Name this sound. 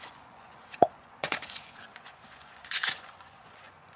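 wood chopping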